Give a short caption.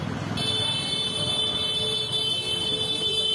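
Busy street sound of people talking with traffic behind.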